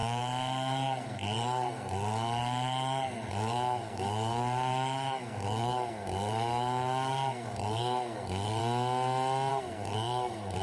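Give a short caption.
Stihl chainsaw ripping lengthwise along a log, running at high revs.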